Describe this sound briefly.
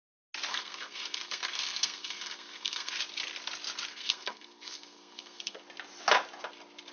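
Kitchen handling noises while a baking pan is relined: parchment paper crinkling and rustling.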